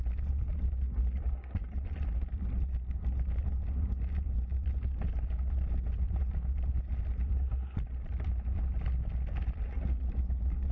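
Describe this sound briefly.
Mountain bike riding fast down a dirt trail, heard from a handlebar-mounted action camera: a loud, steady rumble of wind on the microphone and tyres rolling on packed dirt, with a constant scatter of small rattles and knocks from the bike over the bumps.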